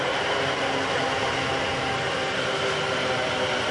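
Class 730 Aventra electric multiple unit running past, with a steady rumble of wheels on rail and a steady motor hum.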